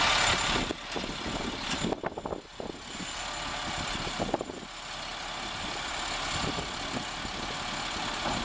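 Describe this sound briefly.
Caterpillar 3126 turbo diesel in a 1998 GMC C7500 dump truck, running as the truck drives. It grows louder as the truck comes closer, with a wavering whine over the engine hum.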